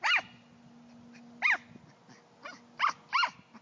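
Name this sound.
dog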